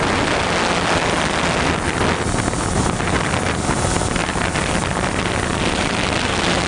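DJI Phantom 2 quadcopter's motors and propellers humming steadily in flight, with wind noise on the onboard camera's microphone.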